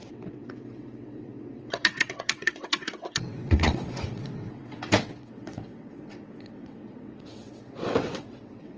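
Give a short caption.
Kitchen handling sounds of making hot cocoa.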